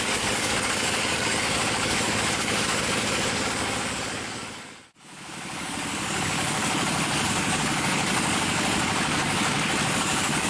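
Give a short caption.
Log bandsaw mill running steadily and sawing lengthwise through a teak log.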